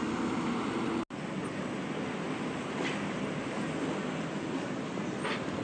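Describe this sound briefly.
JCB 3DX backhoe loader's diesel engine running steadily under load while the backhoe digs rubble.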